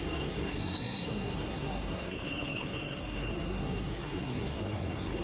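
London Underground train in a station: a steady rumble of wheels on rail with a few short, thin, high wheel squeals about half a second in and again around the middle.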